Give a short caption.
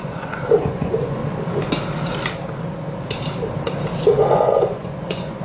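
A utensil scraping and clinking against a stainless-steel Instant Pot inner pot as cooked white rice is scooped out, with a few irregular sharp metallic clinks.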